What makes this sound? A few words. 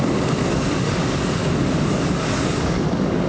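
balloon burner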